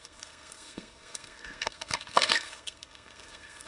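Handling noise from loading a homemade PVC golf-ball gun: faint knocks and rubbing against the plastic barrel, with one louder, brief scraping sound a little past two seconds in.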